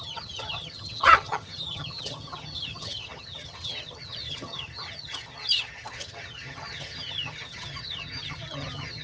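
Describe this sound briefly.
A flock of chickens calling and clucking, with a constant dense high chirping.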